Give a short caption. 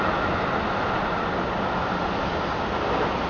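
A JR West 221 series electric multiple-unit train passing at speed: steady rolling noise of wheels on rail, with a faint steady hum.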